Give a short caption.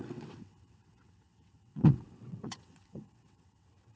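Clothing rustling and shifting against a car seat, with small knocks and handling noise, as a person climbs out of the driver's seat.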